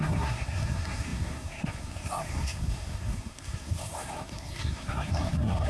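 Short shouts and calls of football players across an open grass pitch, heard several times, over a choppy low rumble of wind on the microphone. A single sharp knock about one and a half seconds in.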